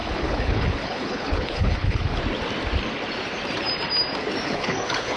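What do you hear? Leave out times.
Steady rush of flowing river water.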